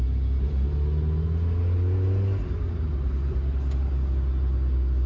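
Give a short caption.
Turbocharged Mazda Miata's four-cylinder engine heard from inside the cabin while driving.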